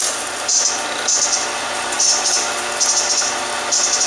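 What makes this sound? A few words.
cockatiel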